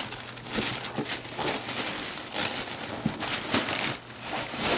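Gift wrapping paper being torn and crumpled off a box by hand, in a run of irregular rustles and rips.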